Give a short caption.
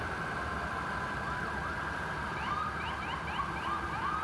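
Several sirens sounding together: steady held tones that drift slowly lower.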